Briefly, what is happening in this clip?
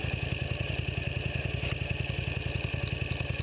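Motorcycle engine running at a steady cruise on the road, a continuous low rumble that holds the same level throughout.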